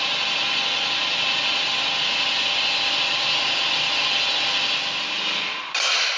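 Totalkare mobile column vehicle lifts lowering a double-decker bus: a steady mechanical whir and hiss with several high tones. A little after five and a half seconds in it ends in a short loud burst of hiss and then dies away.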